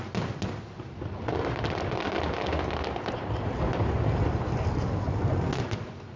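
Aerial firework shells bursting at a distance: three sharp bangs in the first second, a stretch of dense crackling from about one and a half to three seconds in, and another bang near the end, over a steady low rumble.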